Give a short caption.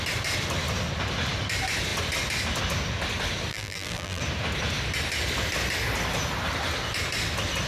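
Freight train of intermodal wagons loaded with lorry trailers rolling past at steady speed: a continuous low rumble.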